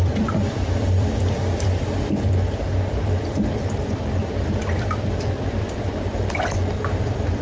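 Bathwater in a plastic tub lapping and dripping as hands wash a baby monkey, with a few small splashes, over a steady low hum.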